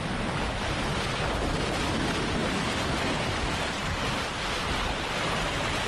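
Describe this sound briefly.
Sea rushing and breaking around a sailing yacht under way in a fresh 18–20 knot breeze, with wind gusting over the microphone. The rush swells and eases.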